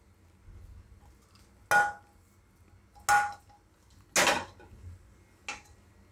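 Four separate clinks of cookware knocking against a ceramic bowl, spread over the few seconds, each with a short ring, as roasted coriander leaves are knocked out of the pan into the bowl.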